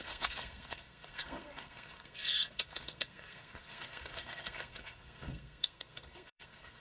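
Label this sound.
puppy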